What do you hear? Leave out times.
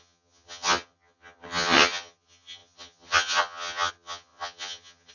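Metal hand tools working bolts on a Toyota 2AZ engine: irregular metallic clicks and clinks in short clusters.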